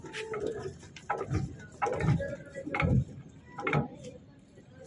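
Metal spanner ticking and clinking against a fitting under a railway coach, a series of sharp separate clicks roughly a second apart.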